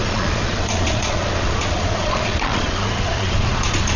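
A handful of light, irregularly spaced computer mouse clicks, with a steady low hum underneath.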